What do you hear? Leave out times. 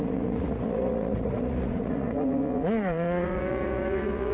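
Yamaha FZ-09 three-cylinder motorcycle engine heard from the rider's seat while riding.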